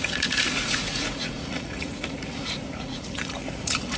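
Eating sounds: a few sharp clicks of plastic forks against foam food containers in the first second, then quiet chewing and faint ticks over a steady low hum.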